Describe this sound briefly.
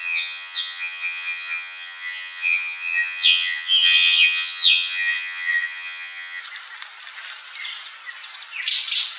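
Natural ambience.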